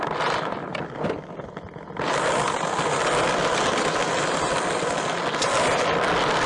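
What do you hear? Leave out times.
Skateboard wheels rolling over brick pavers, a steady gritty rolling noise.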